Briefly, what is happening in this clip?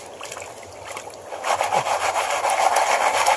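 Plastic gold pan being shaken and swirled under shallow creek water to wash gravel out of it: a steady stream trickle.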